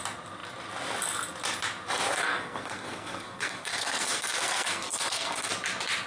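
Dry popcorn kernels rattling into a small ceramic cup, followed by a string of sharp clicks and crinkles as the plastic bag is handled and the cup is set down.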